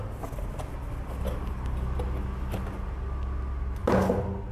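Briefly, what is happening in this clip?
Handling of a cardboard shipping box: a few light taps and rustles.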